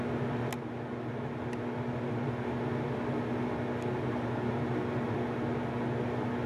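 Steady kitchen fan hum with a low drone, plus a few faint clicks, while a pot of zosui simmers on a gas burner.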